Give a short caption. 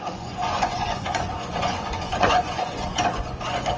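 Wire whisk stirring milk in a stainless steel saucepan.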